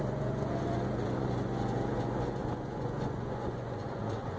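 Vehicle engine running steadily with an even hum as it drives.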